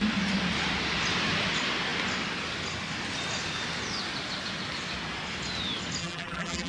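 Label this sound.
bird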